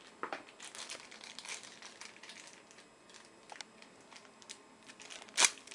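Clear plastic packaging bag crinkling as it is handled, with scattered small clicks and one sharp click about five and a half seconds in.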